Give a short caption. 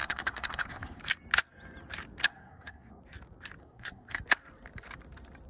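Vektor CP1 airsoft gas pistol being handled: sharp metal and plastic clicks from its magazine and slide, a few of them louder.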